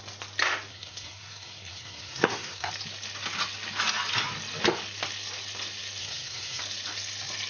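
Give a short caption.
Butter melting and foaming in hot olive oil in a nonstick frying pan, sizzling louder as the butter heats.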